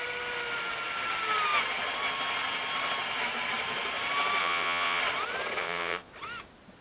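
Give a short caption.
Cordless drill boring a 5/8-inch hole through the soft plastic top cover of a Honda EU2000i generator.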